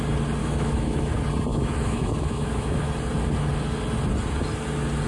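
Tour boat's engine running steadily underway, a low even hum.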